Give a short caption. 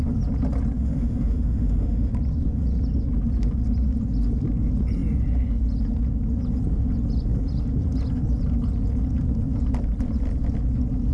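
Steady low rumble of wind buffeting the microphone of an action camera carried on a moving bicycle, with the bike's rolling noise underneath.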